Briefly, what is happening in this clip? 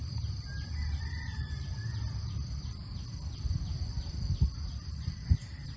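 Steady high insect drone over a low rumble.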